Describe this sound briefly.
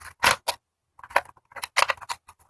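Plastic clicks and knocks of two AA alkaline batteries being pushed into the spring-contact bays of a Viatek RE02 battery charger.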